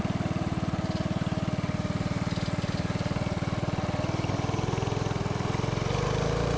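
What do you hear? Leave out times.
Mini bike's Tillotson 212cc single-cylinder four-stroke engine running while the bike is ridden.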